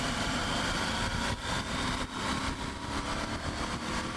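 Yamaha Super Ténéré 1200 parallel-twin engine running under way, its note drifting slightly, under a heavy rush of wind over the onboard microphone.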